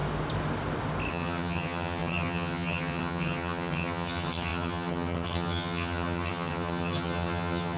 Poznan, balcony - night bird conversation
two birds engrossed in conversation late at night. the pattern very intricate, almost without repetitions. lots of hiss due to high amp gain unfortunately choking the space that was present.